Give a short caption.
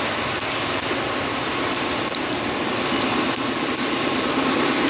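An approaching diesel freight locomotive, its rumble slowly growing louder as it nears.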